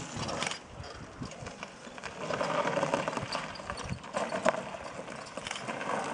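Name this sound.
dog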